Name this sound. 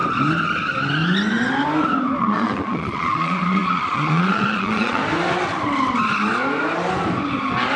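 car burnout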